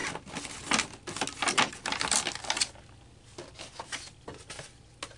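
Paper manuals and a clear plastic packaging tray being handled, a dense rattle of clicks and rustling for about three seconds, then a few scattered clicks.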